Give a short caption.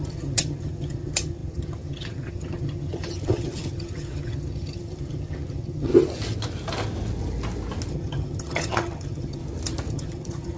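Kitchen scissors snipping through a cooked duck.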